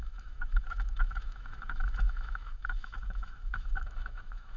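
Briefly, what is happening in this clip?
Mountain bike descending rocky dirt singletrack, heard from a helmet camera: a steady rumble of wind buffeting the microphone and tyres rolling over dirt and stones. A few sharp knocks from bumps and the bike's parts, two of them late on.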